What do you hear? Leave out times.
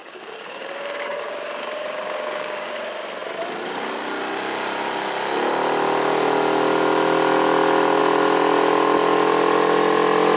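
2019 Yamaha 6 hp four-stroke outboard motor being throttled up.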